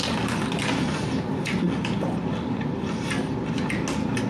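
Chewing a bite of spicy fried chicken, the crispy breading crunching in a run of irregular sharp clicks.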